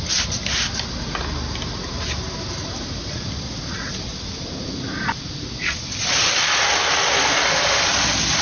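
Soapy-water wet sanding of a plastic headlight lens by hand with 1500-grit sandpaper: a faint rubbing, with a few spray-bottle squirts near the start. About six seconds in, a hose sprays water over the lens in a loud steady hiss for about three seconds, rinsing off the sanding slurry.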